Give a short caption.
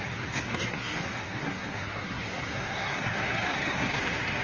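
Road traffic on a busy street.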